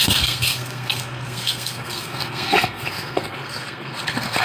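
Cardboard box handled and opened by hand: rubbing and sliding of the cardboard, with one sharp knock just after the start and scattered light taps and scrapes.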